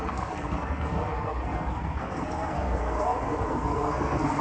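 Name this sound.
background noise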